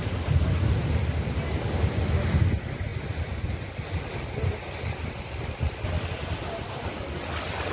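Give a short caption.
Rough sea surf breaking over a rock seawall and washing across flooded ground, surging louder several times, with strong wind rumbling on the microphone.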